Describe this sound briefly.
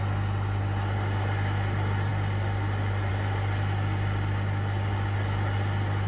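Hot air rework station blowing a steady stream of hot air, with a constant low hum underneath, reflowing solder paste in a BGA stencil into solder balls for reballing the chip.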